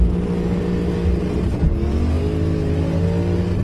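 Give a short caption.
Turbocharged V8 of a tuned Audi 80 B3 quattro at full throttle, heard from inside the cabin, pulling hard through the gears.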